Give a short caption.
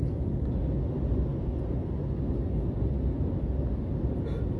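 Steady low roar of an airliner's jet engines and rushing airflow, heard from inside the passenger cabin in flight.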